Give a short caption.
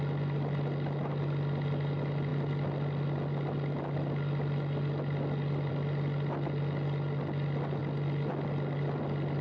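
Fishing boat's engine running steadily under way, a loud, even drone with the rush of water along the hull.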